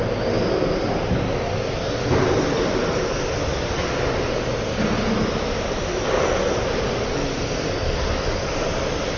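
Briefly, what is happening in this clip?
1/12-scale GT12 electric pan cars racing on a carpet track in a reverberant hall: a faint, wavering high whine of their brushless motors over a steady background hum, with a few sharp knocks at intervals.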